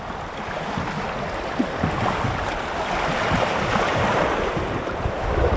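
White-water rapid rushing and splashing around a tandem open canoe, growing louder from about half a second in as the canoe runs into the waves. Wind buffets the microphone with low thumps underneath.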